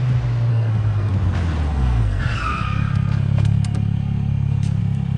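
A car engine running down as the car slows, its note falling, then a short tire squeal as it pulls up about two and a half seconds in. The engine then idles steadily, with a few light clicks, and shuts off just before the end.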